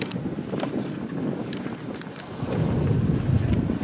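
Wind on the camera's microphone, an uneven low rush that rises and falls, with a few faint clicks.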